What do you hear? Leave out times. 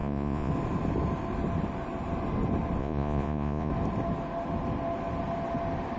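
EP2K electric locomotive hauling a passenger train, pulling slowly out of the station and coming closer.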